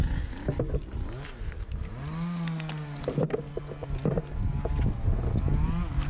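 An engine revs up about two seconds in, then runs at a steady pitch with a brief dip near the end. Light metallic clinks from the climber's rope hardware sound over it.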